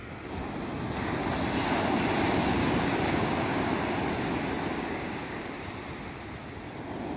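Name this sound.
ocean waves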